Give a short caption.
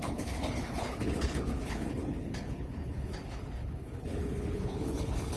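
CN freight train of covered grain hopper cars rolling slowly past: a steady rumble of steel wheels on the rails, with scattered clicks and clanks as the cars go by.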